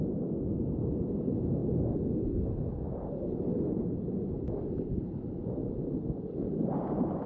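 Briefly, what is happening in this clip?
Whitewater rapids rushing and churning close around a kayak as it is paddled through, a steady low rush with wind buffeting the microphone.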